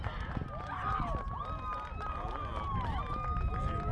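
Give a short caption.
Many voices from players and sideline spectators shouting and calling out across an open rugby pitch, overlapping one another.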